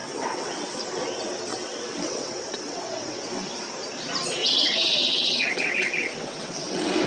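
A bird's short, rapid, buzzy chatter a little past halfway, lasting about a second with a lower-pitched tail, over a steady high-pitched insect drone.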